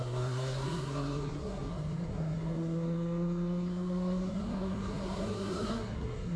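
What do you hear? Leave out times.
Big-turbo Nissan 350Z engine heard from inside the cabin, accelerating hard through the gears of its manual gearbox. The revs climb, drop back at each gear change and ease off between pulls. A loud hiss rises with the harder pulls.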